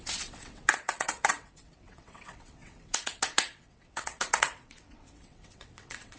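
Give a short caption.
Plastic toy kitchen pieces handled and clicked together, with scraping and rustling.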